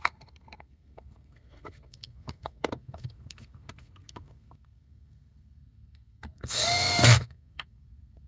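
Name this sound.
drill-driver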